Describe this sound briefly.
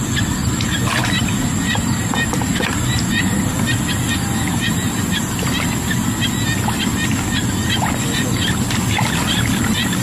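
Water sloshing and splashing, with scattered small clicks and knocks, over a steady low hum and a thin steady high tone.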